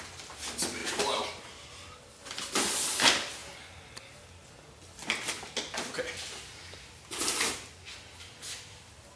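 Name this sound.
cardboard box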